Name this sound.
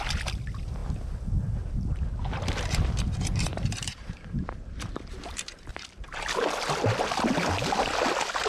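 water splashing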